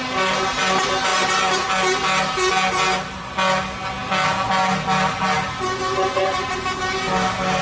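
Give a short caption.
Lorries in a convoy driving past, sounding their air horns.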